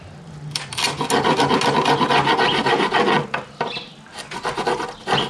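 Wood chisel pushed by hand through a dado in softwood framing lumber, scraping and paring out the waste in a quick run of short strokes, with a brief lull about three and a half seconds in before the scraping resumes. The chisel is not the sharpest.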